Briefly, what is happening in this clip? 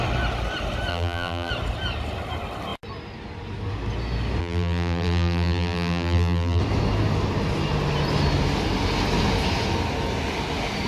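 Diesel bus engines running as buses pull in to and move off from a stop.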